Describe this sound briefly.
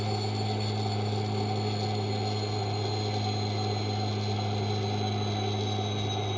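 Simulated turboprop engine sound of a Socata TBM700N's PT6A engine: a steady low drone under a high turbine whine that slides slowly and evenly down in pitch throughout. The engine is losing power after a low-oil-pressure failure.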